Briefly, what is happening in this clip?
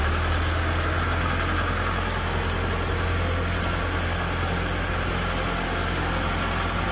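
Kubota L5018 tractor's four-cylinder diesel engine running steadily at idle.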